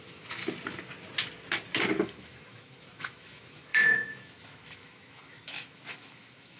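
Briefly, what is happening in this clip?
A few light knocks and clatters.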